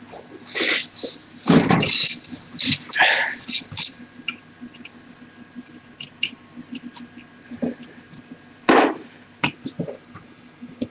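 Small metal tools, tweezers and a screwdriver, scraping and clicking against a laptop hard drive's platter stack and spindle clamp, in irregular taps and scrapes with one sharp click about nine seconds in.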